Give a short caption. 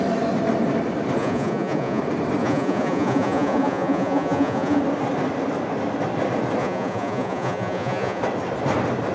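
Freight train led by diesel locomotives crossing a steel plate-girder bridge. The locomotives' steady hum comes first.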